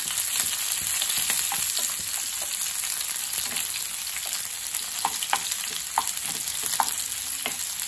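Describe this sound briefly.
Sliced onion sizzling in hot oil in a frying pan as it is stirred with a wooden spatula.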